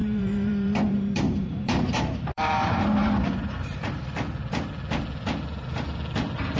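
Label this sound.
hammer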